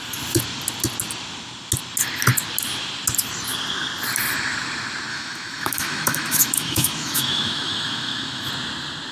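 Typing on a computer keyboard in short, irregular bursts of sharp key clicks, in three clusters about half a second in, one and a half to three seconds in, and five and a half to six and a half seconds in, over a faint steady hiss.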